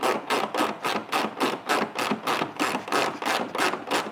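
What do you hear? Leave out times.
Small quarter-inch drive ratchet clicking as bolts are run in.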